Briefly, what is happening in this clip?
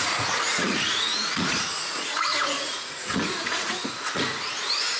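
Several 2WD electric R/C buggies racing. Their motors and gears whine high, rising and falling as they accelerate and slow, with frequent sharp knocks and clacks throughout.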